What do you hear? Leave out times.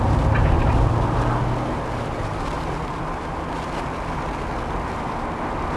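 A 1994 Fiat Elba's engine and tyre noise heard from inside the cabin while driving at steady speed.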